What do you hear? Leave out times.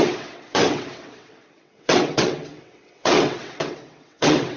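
Hammer blows on the steel body of a Newmac wood stove, knocking the warped, separating seam back in: some thirty sharp strikes at an uneven pace, each ringing briefly.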